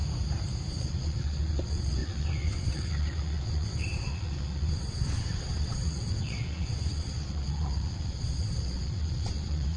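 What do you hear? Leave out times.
Steady high-pitched drone of forest insects.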